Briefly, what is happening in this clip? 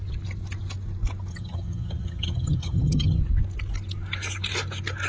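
Close-miked chewing and lip-smacking as cooked beef from a cow's head is eaten by hand: many short wet clicks and smacks. A steady low hum runs underneath.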